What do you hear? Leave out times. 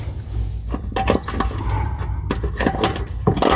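A thin metal tool scraping and clinking against the steel mower deck and the washers at the spindle mount, with short metallic rings.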